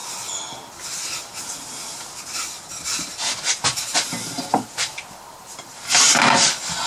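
Wooden rolling pin rolling pastry on a floured worktop: a soft rubbing with small knocks and clicks. About six seconds in, a short, louder clatter and scrape as a chopping board is moved on the worktop.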